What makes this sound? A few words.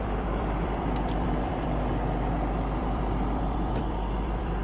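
engine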